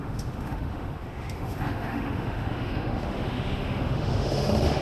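Engine and road noise heard from a moving vehicle: a steady low rumble with traffic around it.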